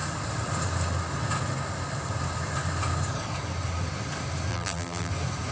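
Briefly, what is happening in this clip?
New Holland combine harvester's diesel engine and threshing machinery running as it picks up already-cut rice.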